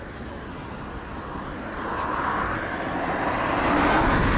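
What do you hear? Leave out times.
Rumbling road and traffic noise while riding in the street.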